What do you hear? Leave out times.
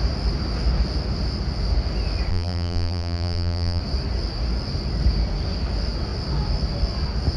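Crickets chirring steadily in a continuous high-pitched band over a low background rumble.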